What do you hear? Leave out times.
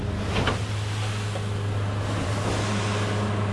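A boat engine running steadily under way.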